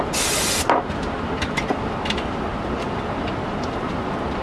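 Light clicks and ticks of a wire grill rack as raw marinated quail are pressed and arranged on it by hand, with a short hiss about half a second in.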